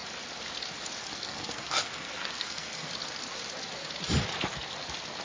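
Steady rain falling on a flooded street, an even hiss of drops hitting standing water. A sharp tap comes about one and a half seconds in, and a louder low thump about four seconds in.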